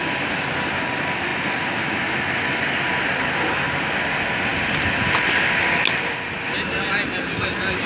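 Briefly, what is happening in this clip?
Baseball smacking into leather gloves as pitches are thrown and caught.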